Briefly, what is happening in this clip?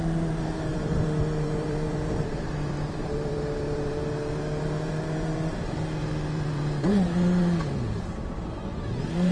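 Sport motorcycle engine heard from the rider's helmet over wind rush, cruising at steady revs.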